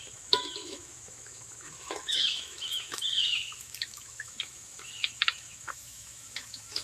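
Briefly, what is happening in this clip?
Fish deep-frying in hot oil in a large aluminium wok, the oil bubbling and sizzling, with several sharp clicks and scrapes of a wire strainer against the pan and basket as the fried pieces are lifted out.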